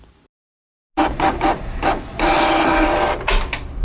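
Printer mechanism starting about a second in: a few short clicks, then a steady mechanical whir with several steady tones in it, broken near the end by a sharp, loud click and a second, weaker one.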